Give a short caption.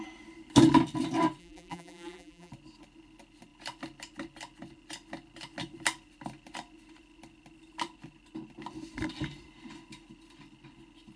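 One-handed trigger bar clamps being handled and squeezed onto a wooden mould.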